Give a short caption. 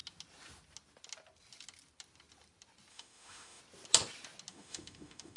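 Benchtop milling machine worked by hand.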